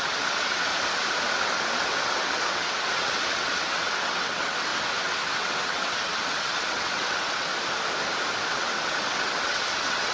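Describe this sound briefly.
Zenair 701 light aircraft in cruise flight: steady engine and propeller drone mixed with rushing airflow, with a steady high whine on top.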